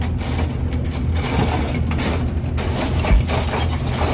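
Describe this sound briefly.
Stainless steel cutlery clinking and rattling as spoons and forks are handled and dropped into the compartments of a plastic dish rack. Throughout, there is a steady loud hiss with a low hum beneath.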